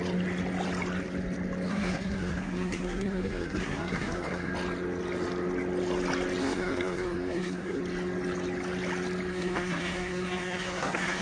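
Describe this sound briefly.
Steady low engine hum holding one pitch throughout, with small waves lapping at the shore.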